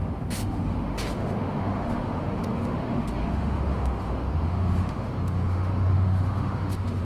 Goss - Grove, Boulder, CO, USA - Alleyway Drag
6 February 2013, 07:00